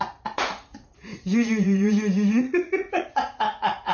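A man laughing hard in quick repeated bursts, with a drawn-out wavering vocal note in the middle.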